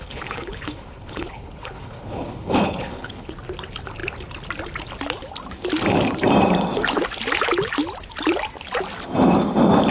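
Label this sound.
fountain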